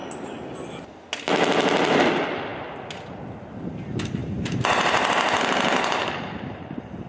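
Machine gun firing in bursts of rapid automatic fire. One burst tails off about half a second in, another starts just under one and a half seconds in, and a longer one runs from about four and a half seconds in until near the end, with a few single shots in between.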